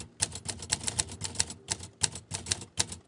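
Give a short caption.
Manual typewriter typing in quick runs of key strikes.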